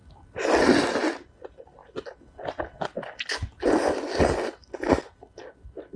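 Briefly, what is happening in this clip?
Close-miked eating sounds of a person chewing spicy instant ramen noodles, with many small wet mouth clicks. Several loud slurps come through.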